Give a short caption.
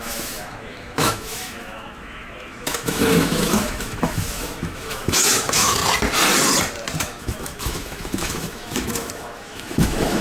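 Cardboard case and shrink-wrapped card boxes being handled on a table: sliding, scraping and rustling, with several knocks.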